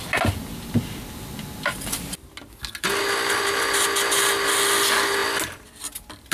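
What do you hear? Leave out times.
Bench drill press running with a steady hum, stopping briefly and starting again, its bit boring into a melamine-faced chipboard drawer front in several louder stretches. A few knocks of the board being handled come before it; after a short silent gap, loud irregular scraping and knocking follow.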